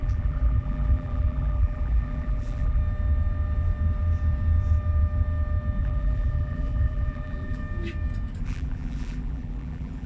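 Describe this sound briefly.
GEC-Alsthom TFS tram running along street track, heard from the driver's cab.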